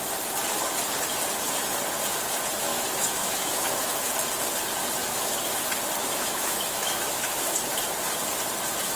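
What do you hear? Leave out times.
Steady rain falling, an even hiss of many drops with a few louder single ticks here and there.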